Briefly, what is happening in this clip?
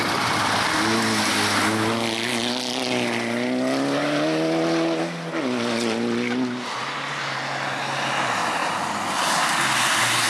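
Rally-prepared VW Golf's engine revving hard on a loose dirt stage, its pitch climbing and dropping again and again with gear changes, with tyre and gravel noise under it.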